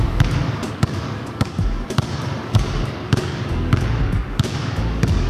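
A basketball dribbled steadily on a hardwood gym floor, with about ten bounces at a regular pace of a little under two a second, each echoing in the gym.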